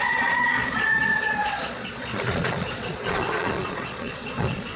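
A single drawn-out animal call in the background, falling slightly in pitch, followed about two seconds in by a few sharp clicks or knocks.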